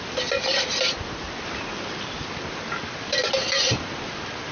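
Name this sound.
ladle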